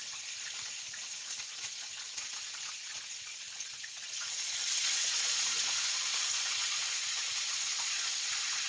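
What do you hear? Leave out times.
Tail pieces of dalagang bukid (redbelly yellowtail fusilier) sizzling hard in hot cooking oil in a frying pan as they go in to fry.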